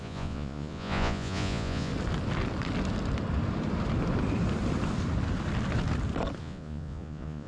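Strong wind buffeting a tent, the fabric flapping with a couple of sharp snaps, over a steady rumble of wind on the microphone.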